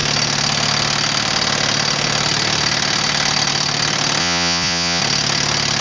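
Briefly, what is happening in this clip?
Milwaukee 3/4-inch impact wrench hammering without let-up on a seized 2 1/4-inch nut of a dozer blade mount.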